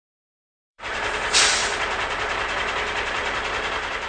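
Silence for about a second, then a loud, steady, machine-like noise with a deep low end and a brief sharp hiss soon after it starts. It runs on unchanged.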